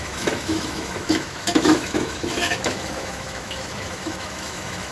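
Fresh cream being poured into a clay handi of mutton masala and stirred in with a metal spoon. A scatter of short scrapes and clinks of the spoon against the pot comes in the first three seconds, then it goes quieter.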